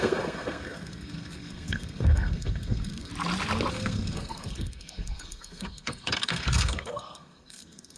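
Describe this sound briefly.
Small fishing boat on the water: a faint steady low hum, broken a few times by short knocks and splashes.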